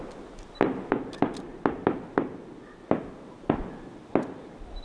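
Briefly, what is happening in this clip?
Aerial fireworks display.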